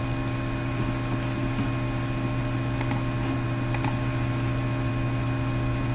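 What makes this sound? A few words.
mouse click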